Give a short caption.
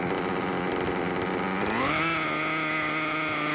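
Modded LRP .32 nitro RC engine running on the bench during break-in. It runs at a steady low speed.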